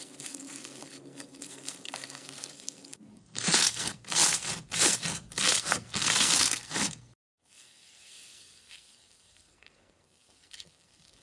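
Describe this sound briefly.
Slime handled by hand.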